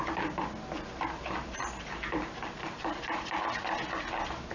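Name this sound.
stirring stick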